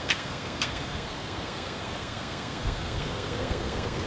Tempelhofer Feld, Berlin - construction site, fence, wind
it seems some excavation or construction work is going on at this place, the area is surrounded by a metal fence, which is moved by the wind, on a bright autumn sunday morning.
(SD702, AT BP4025)
Berlin, Germany